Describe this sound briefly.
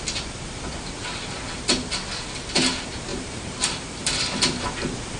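Irregular small metallic clicks and light knocks from an aluminium ball-screw end plate and its bolts being fitted by hand against an aluminium extrusion frame, about a dozen in all.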